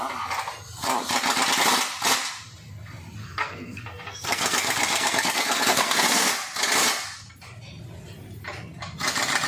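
Impact wrench hammering on the bolts of a car's front subframe in three bursts of about two to three seconds each, the last starting about eight and a half seconds in.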